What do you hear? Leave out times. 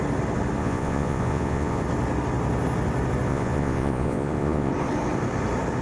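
Semi truck running at road speed, heard from inside the cab: a steady engine drone with road noise.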